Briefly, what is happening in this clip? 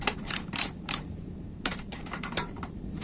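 Ratchet-head torque wrench clicking in short, irregular runs of sharp clicks as it tightens the front axle clamp nuts at the foot of a Honda XR 250 Tornado's fork, to 1.2 kgf·m.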